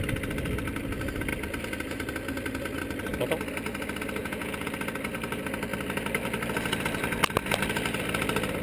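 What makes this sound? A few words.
paramotor engine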